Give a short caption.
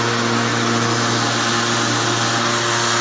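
Festool random orbital sander, hooked to a dust extraction hose, starting up and running steadily as it sands the wood of a carved half-hull model.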